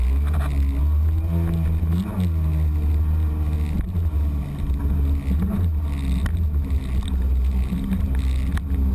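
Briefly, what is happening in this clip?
Kawasaki Jet Ski personal watercraft running at speed, its engine rising and falling in pitch again and again as the throttle works through turns, with a heavy low rumble of wind and rushing water over it.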